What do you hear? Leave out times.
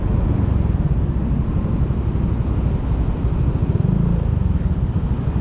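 Honda Click 150 scooter's single-cylinder engine running on the move.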